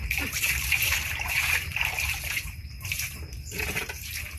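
Water sloshing and splashing irregularly in a large plastic tub as a baby monkey paddles in it.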